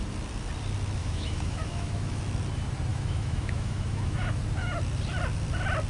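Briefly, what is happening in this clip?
Two-week-old toy poodle puppies squeaking and whimpering.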